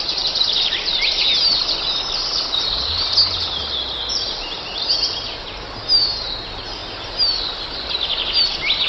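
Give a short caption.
Small songbirds chirping and singing in a busy chorus of quick high chirps and short trills over a steady hiss.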